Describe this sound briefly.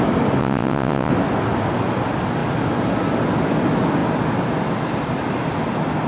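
Jet noise from a Boeing 777's two GE90-85B turbofan engines after takeoff: a steady rush that slowly fades as the airliner climbs away.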